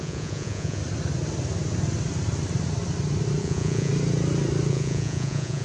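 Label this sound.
motor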